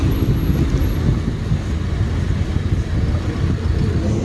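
Steady low rumble of wind buffeting the microphone, mixed with the noise of a motor vehicle running nearby.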